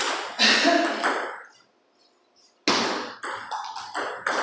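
Table tennis balls clicking off paddles and table tops in rallies: a few hits, a short pause about one and a half seconds in, then a quick run of about three hits a second.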